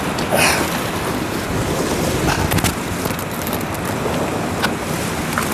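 Steady rush of river rapids and white water, with a couple of short sharp knocks about two and a half seconds in.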